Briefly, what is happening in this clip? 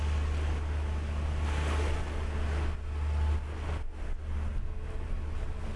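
Wind buffeting the microphone and water washing, over a low steady rumble and faint hum from the backhoe dredger's machinery across the water.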